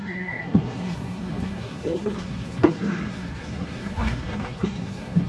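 Scattered light knocks and clinks of dishes and utensils being handled at a kitchen counter, over the steady hum of a running microwave oven.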